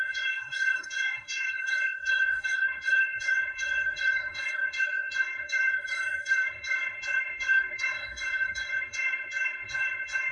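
Railway level-crossing warning bell ringing steadily at about three strikes a second, with a low rumble underneath: the crossing signal is warning of an approaching train.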